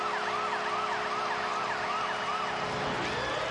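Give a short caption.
Arena goal siren celebrating a home goal, sounding over a cheering crowd: first a fast, even warble.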